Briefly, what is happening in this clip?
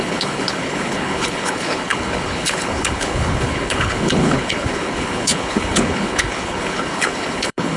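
Puppies eating grilled fish: irregular wet clicks and smacks of chewing and lapping, over a steady low hiss.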